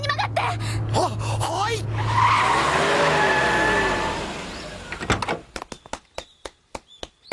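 Car tyres screeching as the car skids through a sharp left turn, the squeal wavering up and down for about three seconds before fading. After it comes a quick run of short sharp clicks.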